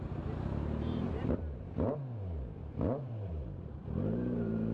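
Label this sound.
motorcycle engine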